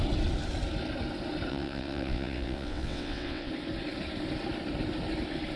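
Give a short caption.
A small motor hums steadily, over a low rumble of wind on the microphone.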